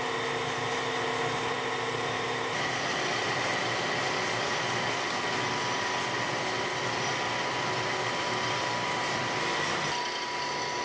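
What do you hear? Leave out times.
Cider mill machinery running steadily: the hydraulic rack-and-cloth cider press and its pumps hum and whine, with a few fixed high tones over a low rumble. The mix of machine sounds shifts abruptly several times.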